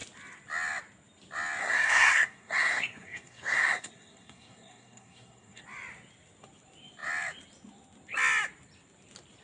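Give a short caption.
House crows cawing.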